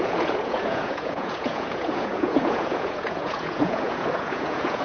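Paddles dipping and splashing and water sloshing around inflatable dinghies being rowed through floodwater: a steady wash of water noise with many small irregular splashes.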